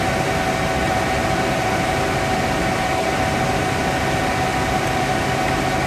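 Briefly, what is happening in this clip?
Steady mechanical hum: an even hiss with a constant mid-pitched tone, like a fan or ventilation unit running without change.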